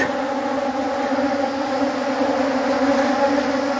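Bees buzzing among open pitaya (dragon fruit) flowers: a steady, strong hum of many bees at work.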